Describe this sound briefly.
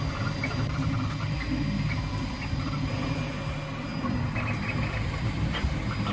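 TwoTrees SK1 CoreXY 3D printer running a print. Its stepper motors give short squealing chirps that change pitch with each quick move of the print head, over a few steady high tones.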